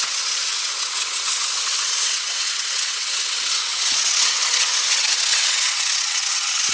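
Several battery-powered toy trains running at once on plastic track: a steady whirring, clattering hiss of small motors and wheels, with a couple of faint knocks.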